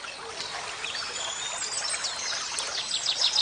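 Several small birds singing and chirping over a steady outdoor hiss, ending in a fast trill of repeated notes.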